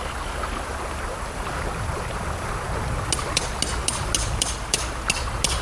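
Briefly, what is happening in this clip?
Rustling of a polyester camping tarp being unpacked and handled.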